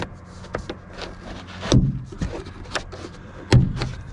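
Plastic pry tool working at the plastic sun visor retainer clip in a 2005 Honda Accord's headliner, with two sharp clicks nearly two seconds apart and a few fainter ticks between.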